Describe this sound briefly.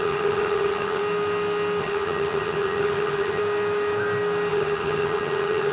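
CNC router spindle running with a steady high whine over the steady rush of the cyclone-vacuum dust extraction.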